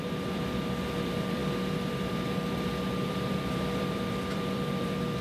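Cabin noise of an Embraer 170 airliner taxiing, heard inside the cabin from a rear seat. Its turbofan engines run steadily, giving a low hum under a constant whine.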